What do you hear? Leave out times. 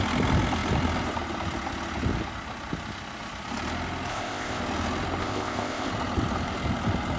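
Caterpillar D3K crawler bulldozer's diesel engine running as the dozer pushes dirt with its blade.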